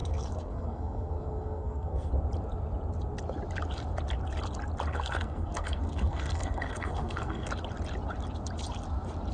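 A cocker spaniel nosing and pawing in shallow river water at a pebbly edge: small splashes and trickling, busiest in a run of quick clicks and splashes from about three and a half to eight and a half seconds in, over a steady low rumble.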